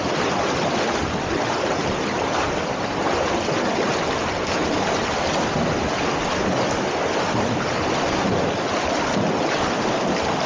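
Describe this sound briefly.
Shallow river water rushing and splashing steadily around people wading through it, heard close up.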